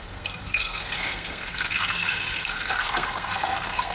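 Water poured in a thin stream from a glass jug into an empty cooking pot, a faint, steady splashing trickle.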